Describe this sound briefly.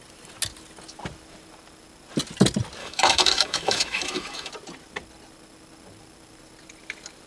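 Small clicks, taps and rustles of hands unhooking a just-landed fish and handling the hook and line in an aluminium boat.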